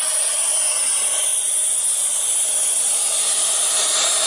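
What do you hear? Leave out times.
CNC router spindle running at high speed with a steady high-pitched whine, its small bit carving a relief into an MDF board with a continuous hissing, rasping cut.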